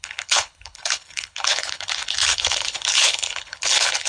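Foil wrapper of a Pokémon trading-card booster pack crinkling as it is handled and torn open: a few sharp crackles about half a second in, then steady crinkling from about one and a half seconds in.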